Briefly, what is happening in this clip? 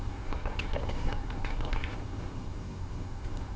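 Typing on a computer keyboard: quick runs of key clicks in four or five bursts separated by short pauses, as address details are typed into form fields.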